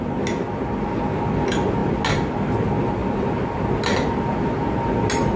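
Metal spoons clinking against glass mugs of melted chocolate: about six light, separate clinks, with a faint steady tone underneath.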